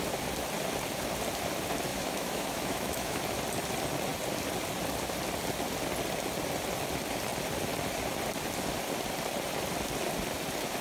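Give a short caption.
Steady rain falling on grass, leaves and wet ground, heard from under a leafy tree: an even hiss with a few faint drip ticks.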